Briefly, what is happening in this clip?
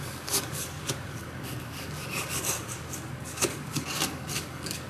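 Small cleaver slicing a lime on a cutting board: the blade cutting through the rind and knocking the board in a run of irregular clicks.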